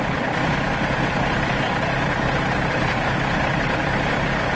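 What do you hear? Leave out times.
Heavy diesel lorry engine idling steadily.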